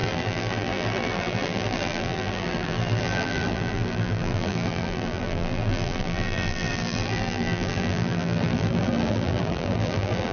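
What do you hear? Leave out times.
Double-stack intermodal container well cars rolling past at speed: a steady rumble of steel wheels on rail with repeated clicking as the wheels cross rail joints.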